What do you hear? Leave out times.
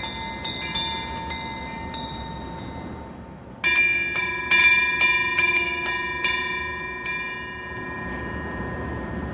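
Korean temple wind bells (pungyeong) on the eaves, their clappers swinging in the wind.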